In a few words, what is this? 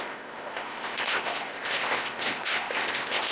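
paper pages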